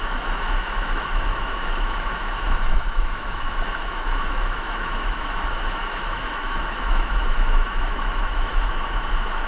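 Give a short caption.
Fast river water rushing over rocks in a steady, even hiss, with a low rumble underneath that rises and falls.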